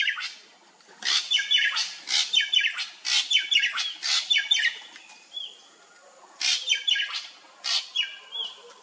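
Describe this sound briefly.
Wild birds calling.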